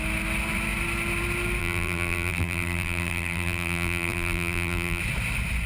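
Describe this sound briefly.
Turbocharged three-rotor Mazda rotary engine of a Tranzam race car, heard onboard under hard racing on 1 bar of boost.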